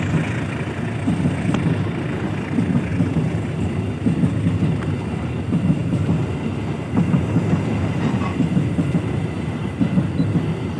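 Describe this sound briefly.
A long string of new KKBW coal hopper wagons rolling past at close range. Their wheels clatter over the rail joints in a repeating clickety-clack over a steady low rumble.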